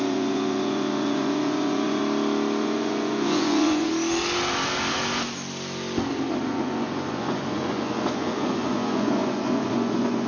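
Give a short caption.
Turbocharged 5.3 L LS V8 making a wide-open pull on a chassis dyno on methanol, its note climbing slowly under load.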